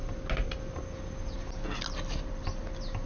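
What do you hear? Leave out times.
Close-miked sipping and swallowing from a glass mug, heard as scattered small mouth clicks.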